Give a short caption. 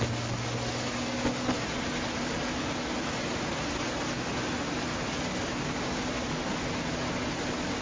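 MAN race truck's turbocharged diesel engine running hard, heard loud inside the cab with heavy wind and road noise.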